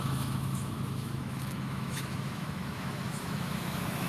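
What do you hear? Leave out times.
Road traffic: cars passing on a road, each swelling and fading.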